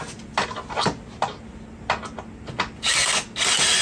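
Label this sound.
cordless drill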